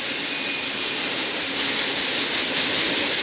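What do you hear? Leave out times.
Autorack freight cars rolling past on steel rails.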